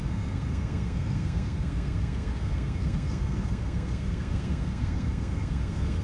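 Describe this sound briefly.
Steady, loud low rumble inside the cabin of an Airbus A380 moving along the runway: jet engine noise and the wheels rolling, holding even without a rise or fall.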